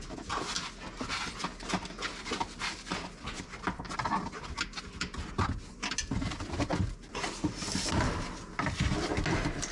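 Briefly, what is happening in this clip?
A flathead screwdriver prying and knocking at hard plastic clips and panel edges, giving irregular sharp clicks and knocks.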